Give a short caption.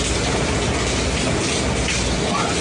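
Steady hiss of heavy rain pouring down outside the garage, with a few faint knocks and scuffs as a man drops into a burpee.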